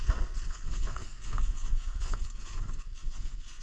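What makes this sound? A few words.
footsteps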